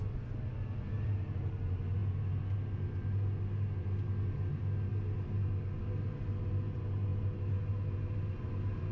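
Case IH 400 tracked tractor's diesel engine running steadily under ploughing load, heard from inside the cab as a low, even drone.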